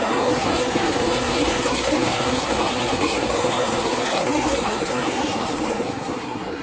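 NASCAR Xfinity Series stock cars' V8 engines running at race speed as the field laps the track: a loud, steady wall of engine noise that eases slightly near the end.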